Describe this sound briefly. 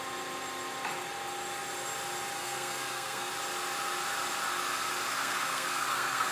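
Hyd-Mech S20A automatic bandsaw running, a steady motor hum with several held tones as the saw head lowers.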